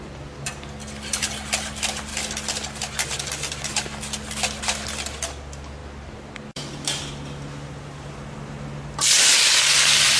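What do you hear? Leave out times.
Light taps and clicks over a low hum.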